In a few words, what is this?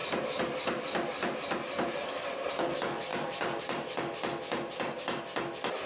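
power hammer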